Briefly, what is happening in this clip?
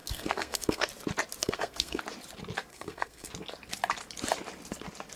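Pit bull licking and smacking its mouth on sticky peanut butter close to the microphone.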